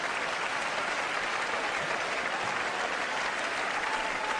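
Large theater audience applauding steadily.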